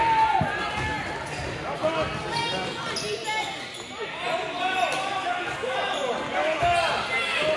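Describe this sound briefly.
A basketball bouncing on a gym court, with spectators' voices and shouts in a large echoing gym.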